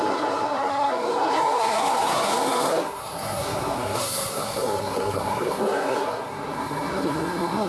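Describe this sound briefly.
Freight train at a grade crossing.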